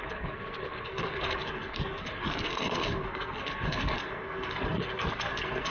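Slidefox NT suspended electric kick scooter rolling over a rough, bumpy road surface: steady rolling noise with frequent rattles and knocks from the scooter's deck and frame.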